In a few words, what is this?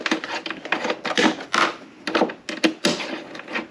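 Allen key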